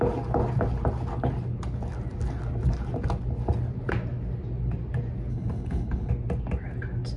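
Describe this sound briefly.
A spoon and knife clinking and scraping against a glass mixing bowl as corn muffin batter is stirred and diced jalapeño is scraped in, in irregular clicks with a few sharper knocks.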